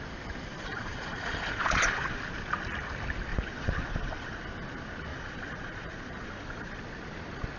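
Shallow seawater washing over sand, with one loud, sudden splash about one and a half seconds in, then a steady wash of water.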